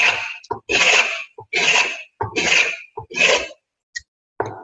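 A travisher, a curved-blade spokeshave, shaving wood in a run of short swishing strokes about a second apart, the metal blade shearing through the wood, with a brief pause about four seconds in before one more stroke.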